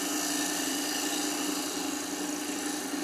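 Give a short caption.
Wood lathe spinning an ash bowl blank while a hand-held turning tool cuts it: a steady hum from the spinning lathe under a continuous rasping hiss of shavings peeling off, the cut easing off briefly a few times as the tool is repositioned.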